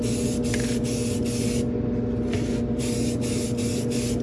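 Aerosol can of Rust-Oleum Painter's Touch 2X Ultra Cover clear matte coat spraying in a series of short hissing bursts, with a brief pause about two seconds in. A steady low hum sits underneath.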